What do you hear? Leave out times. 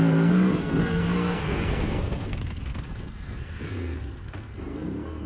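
Yamaha Ténéré 700's parallel-twin engine under way, the throttle opened and closed again and again so the pitch rises with each burst of acceleration.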